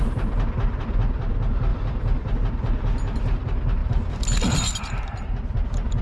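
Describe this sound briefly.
Diesel tractor engine running steadily.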